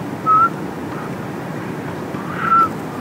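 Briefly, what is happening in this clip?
A series of eight short, slightly rising whistles.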